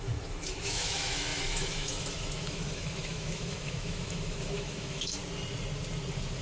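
Battered spinach pakoda dropped into hot oil in a kadhai, sizzling for a second or two about half a second in, then fading.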